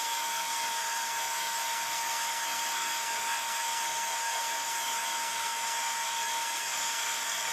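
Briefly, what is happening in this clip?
Dual-stage rotary atomizer with a 12-inch fine mesh basket spinning at 5000 RPM, near its top speed, spraying 2 GPM of liquid into fine mist.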